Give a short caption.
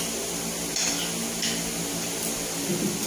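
Tableware clinking during a meal, a spoon or fork tapping against a plate. There are about seven short, light clinks.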